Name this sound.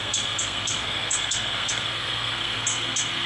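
cardinal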